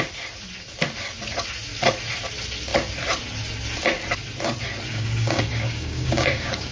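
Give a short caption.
Kitchen knife chopping green chillies and shallots on a plastic cutting board.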